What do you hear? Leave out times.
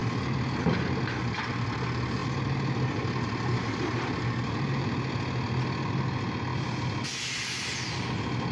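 Automated side-loader recycling truck's engine idling steadily.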